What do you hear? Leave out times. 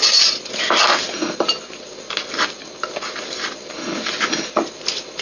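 Kitchen knife cutting shallots on a wooden cutting board.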